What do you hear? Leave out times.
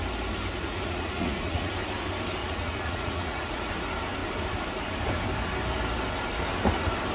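Heritage train pulling slowly away from a station, heard from inside the rear cab: a steady low rumble and hum that grows gradually louder, with a few short knocks.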